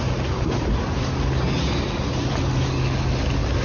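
Steady low background hum with faint rustling and small clicks from garlic cloves being peeled by hand, the papery skins crackling.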